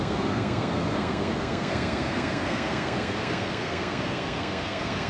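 Surf washing onto a beach, a steady, even wash of waves with no single break standing out, and some wind on the microphone.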